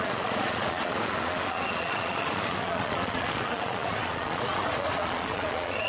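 Outdoor crowd hubbub: many voices talking over one another over a steady street background noise.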